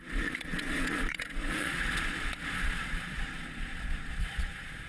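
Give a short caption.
Motocross bike engine heard from the rider's own mount, revving up and down as the throttle is worked, with rush and sharp knocks on the microphone over the bumpy track.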